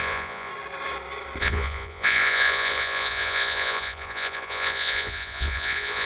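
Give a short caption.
Muffled rushing water noise and knocks picked up by a GoPro in its waterproof housing as it hangs underwater on a line.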